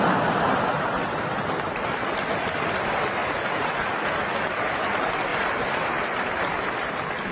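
Audience applauding: a steady round of clapping that begins right after the punchline and eases off slightly near the end.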